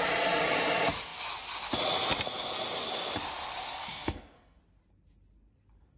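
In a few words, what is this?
overlock machine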